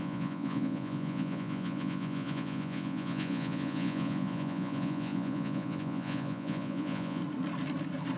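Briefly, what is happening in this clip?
Delta 3D printer printing at high speed (550 mm/s moves, 4500 acceleration): its stepper motors whir and buzz continuously, the tone flickering rapidly as the effector darts between short moves.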